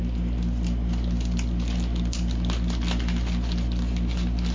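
Plastic packaging crinkling and clicking irregularly as a bag is opened, over a steady low electrical hum.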